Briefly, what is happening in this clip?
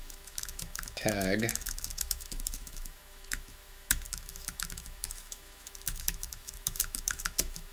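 Typing on a computer keyboard: a run of irregular keystroke clicks as a long command is entered.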